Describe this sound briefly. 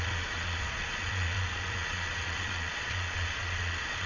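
Compact track loader's diesel engine running steadily as a low drone while it holds a hydraulic drive head on a helical pile.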